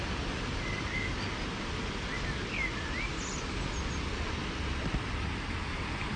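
Water spilling over a low wooden weir in a small canal, a steady rushing, with a few short bird chirps over it.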